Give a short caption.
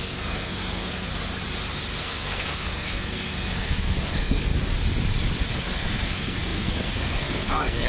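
Water spraying hard from a pressure-washer wand onto a marble statue: a steady hiss with a low hum underneath.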